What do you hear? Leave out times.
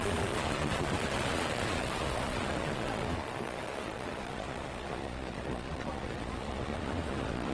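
Engine and road noise inside a moving van: a steady low rumble with a hiss of wind.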